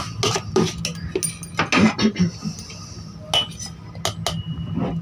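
Steel ladle clinking and scraping against a stainless steel bowl while stirring and scooping thick cream. There is a quick run of knocks over the first couple of seconds, then a few spaced clinks, one with a brief metallic ring.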